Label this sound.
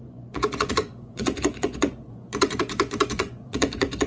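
mechanical keyboard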